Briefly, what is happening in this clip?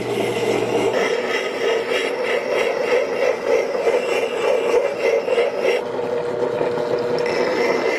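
Belt-driven electric wet grinder running while the steel bit of a Plumb Permabond axe is ground against its stone wheel: a steady scraping rasp over the motor's low hum.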